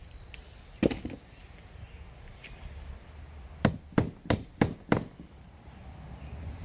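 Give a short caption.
Hammer blows on wood and nails.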